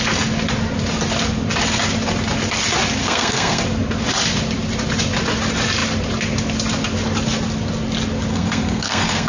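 Glassware and kitchen items being handled and unpacked: rustling of wrapping with scattered light knocks and clinks, the sharpest a little after the middle and near the end, over a steady low hum.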